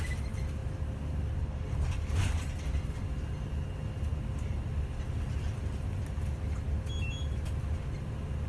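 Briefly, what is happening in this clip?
Route bus heard from inside the cabin while driving: a steady engine drone with road rumble.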